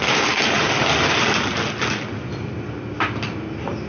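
Plastic bag crinkling and rustling as a T-shirt is pulled out of it, dying away after about two seconds, then a couple of faint taps.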